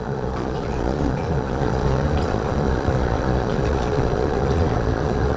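Water running from a kitchen tap into a blender jug to rinse out ground peanuts, with the peanut-and-water mixture poured into the pot of soup. It is a steady rush of running and pouring water that grows a little louder about one and a half seconds in.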